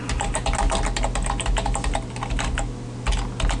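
Typing on a computer keyboard: a run of quick, irregular key clicks that thins out briefly past the middle, over a low steady hum.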